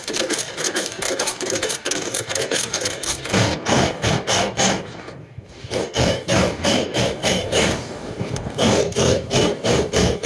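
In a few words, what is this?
hammer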